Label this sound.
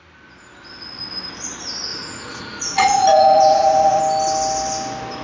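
doorbell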